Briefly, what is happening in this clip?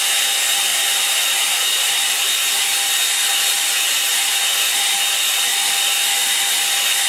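Handheld hair dryer running steadily, blowing over a wet watercolour painting to dry the paint: an even rush of air with a constant whine.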